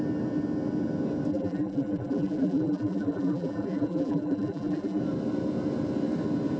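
Cabin noise of a Boeing 737-600 climbing out after takeoff: its CFM56-7B turbofan engines running steadily, a loud, even drone with a held hum.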